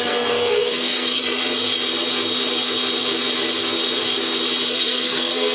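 X-Carve CNC router's spindle running steadily with a high whine as its end mill cuts through aluminium sheet. The machine is shaking quite a bit under the cut, pushed to the limit of what it can mill.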